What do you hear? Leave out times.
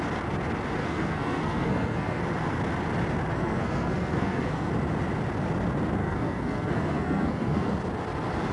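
Passenger train rolling slowly past, a steady rumble of wheels on the rails.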